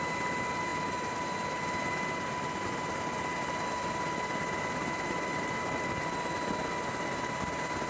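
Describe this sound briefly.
Helicopter cabin noise heard from inside the aircraft as it carries an underslung cargo load: a steady rotor and engine drone with a constant high whine.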